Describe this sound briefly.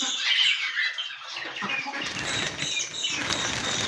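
Young Java sparrows fluttering and flapping their wings inside a wire cage as they are caught by hand, with light clicks and rattles and many small birds chirping throughout.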